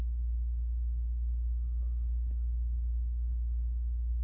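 A steady low hum with nothing else of note: the recording's constant background hum between the narrator's words.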